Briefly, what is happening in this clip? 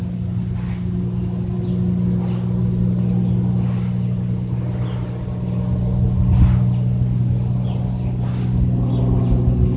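Single-engine Cessna propeller plane droning steadily overhead, a low even hum.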